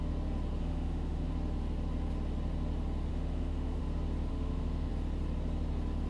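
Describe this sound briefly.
Steady low mechanical hum made of several steady tones, strongest in the low range, unchanging in level.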